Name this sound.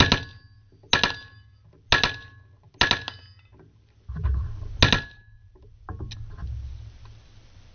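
rifle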